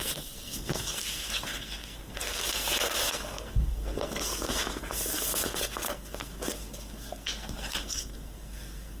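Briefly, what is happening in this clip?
Paper inner sleeve of a vinyl LP rustling and sliding in several bursts as it is handled and laid flat on a wooden tabletop.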